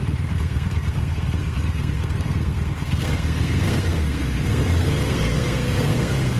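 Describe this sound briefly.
Norton 650SS parallel-twin motorcycle engine idling through its mufflers.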